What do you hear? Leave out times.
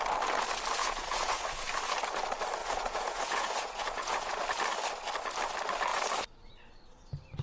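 Plastic toy truck's wheels rolling over dry grass and fallen leaves, a dense steady crackling and rustling.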